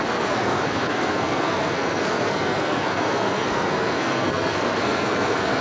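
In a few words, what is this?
floodwater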